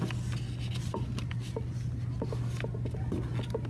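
Sheet of printer paper being folded and creased by hand: faint scattered taps and light rubbing of fingers pressing the paper flat, over a steady low hum.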